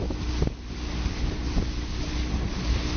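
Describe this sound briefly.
Wind buffeting the microphone over the steady drone of a boat's engine and the rush of water past a moving hull.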